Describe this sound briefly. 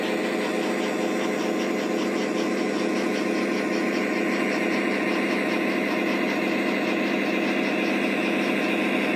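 Diesel engine sounds from the onboard speaker of a Lionel O scale SD60M model locomotive, running steadily with a hum of many pitched tones.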